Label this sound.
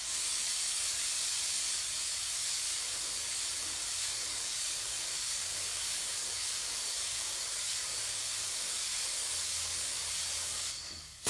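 spray gun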